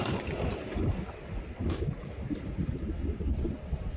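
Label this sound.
gunfire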